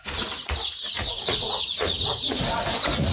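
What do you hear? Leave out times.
Chickens calling: a dense chorus of short, high cheeping calls mixed with a few lower clucks and scattered knocks.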